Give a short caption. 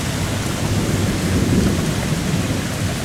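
Heavy thunderstorm rain pouring down in a steady hiss.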